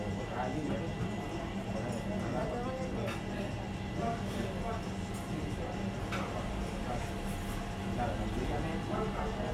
Algeciras, café in the morning
Algeciras, Spain, 3 April 2011, 11:00